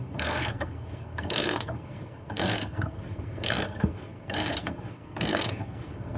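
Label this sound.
ratchet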